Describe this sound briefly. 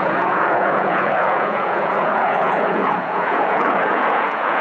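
Saab JAS 39 Gripen fighter's single Volvo RM12 turbofan, a loud, steady rush of jet noise as the aircraft dives and banks through a tight turn.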